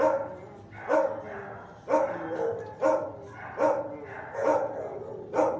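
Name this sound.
dog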